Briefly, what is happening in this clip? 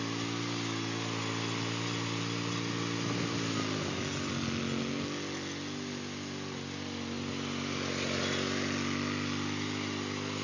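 Hustler zero-turn riding mower running while it mows, its cutting deck spinning nylon string lines in place of steel blades.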